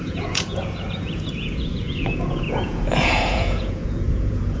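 Outdoor lakeside ambience: a steady low rumble with birds chirping in the background, a sharp click about half a second in and a brief rushing noise about three seconds in.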